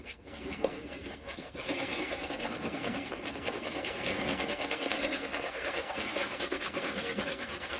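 Badger shaving brush, a Brad Sears two-band fan-tip, swirling soap lather on a bearded face: a faint, rapid, scratchy brushing of the bristles over stubble and lather.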